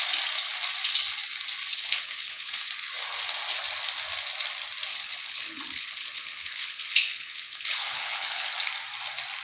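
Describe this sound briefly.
Akara (ground-bean batter fritters) deep-frying in hot oil: a steady sizzle flecked with small crackling pops.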